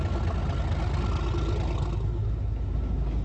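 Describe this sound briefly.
Model train of OO gauge 21-ton mineral wagons running along the track: a steady rumble with fast clicking of the wheels over rail joints.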